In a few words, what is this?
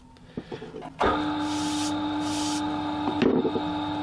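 lathe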